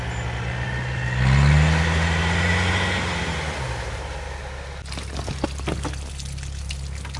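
An off-road 4x4's engine revs up about a second in as it pulls a stuck vehicle out on a tow strap, holds, then drops back about three and a half seconds in. From about four and a half seconds in, scattered ticks and drips sound over a low engine idle.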